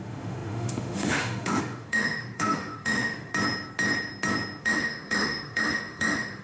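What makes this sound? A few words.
hammer on anvil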